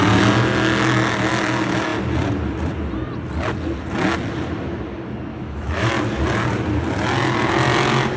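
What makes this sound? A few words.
monster truck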